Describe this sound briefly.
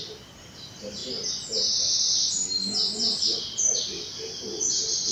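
Small birds chirping.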